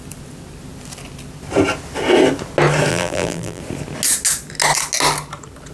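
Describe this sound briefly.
Aluminium beer can opened by its ring-pull.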